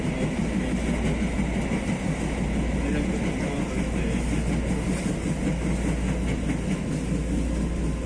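TE-90 light-rail car of Mexico City's Tren Ligero running along the track, heard from on board as a steady low rumble of wheels and running gear.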